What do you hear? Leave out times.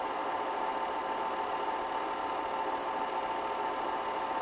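Steady mechanical whirring with a constant hum, unchanging throughout, typical of a film projector running during the transfer of silent footage.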